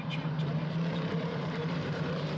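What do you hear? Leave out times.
A pack of hobby stock race car engines running at speed around an oval.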